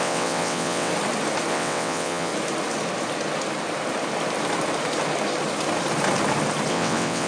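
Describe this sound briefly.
Rain falling steadily in a thunderstorm.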